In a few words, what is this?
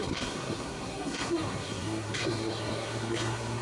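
clock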